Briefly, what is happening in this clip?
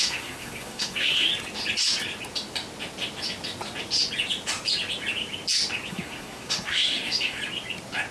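Budgerigar chattering close to the microphone: a soft, continuous warble with many short, sharp chirps and clicks scattered through it.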